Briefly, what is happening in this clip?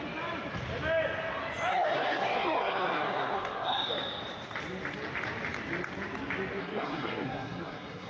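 Voices calling out across a large echoing sports hall, with occasional thuds of the ball struck by power wheelchairs.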